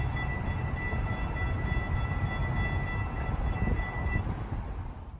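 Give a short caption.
Ride inside a moving train carriage: steady rumble of the running gear with a constant high electric whine.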